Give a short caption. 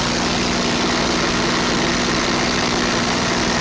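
A WWII piston-engined warbird's engine droning steadily in cruise flight, heard from inside the aircraft, with a constant steady hum under a heavy rush of air.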